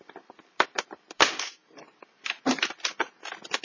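Cardboard door of a chocolate advent calendar being picked and torn open with the fingers: a run of sharp clicks and crackles, with a longer tearing rasp about one and a half seconds in and another flurry around three seconds.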